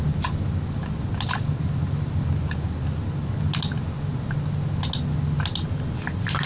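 Computer mouse clicking, a dozen or so short clicks at irregular intervals, over a faint low steady hum.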